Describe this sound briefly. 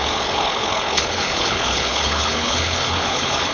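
Vacuum coffee powder packing line running.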